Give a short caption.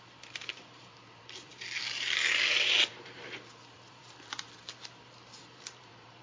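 Painter's tape handled with plastic-gloved hands: small crinkles and rubs as it is pressed onto a wooden tray's edge.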